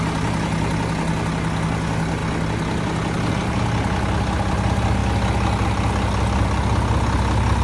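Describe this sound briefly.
Mack Granite dump truck's diesel engine idling steadily, with a steady high whine over the low idle.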